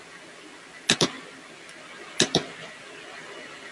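Two quick double clicks of a computer mouse, about a second in and again about a second later, against a quiet room.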